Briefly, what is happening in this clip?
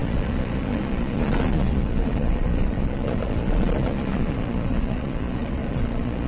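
Diesel truck running at highway speed, heard from inside the cab: a steady drone of engine and road noise.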